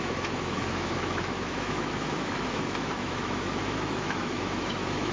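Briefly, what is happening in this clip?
JCB backhoe loader's diesel engine running with a low hum that changes now and then as it works, over the steady rush of floodwater across a rocky riverbed.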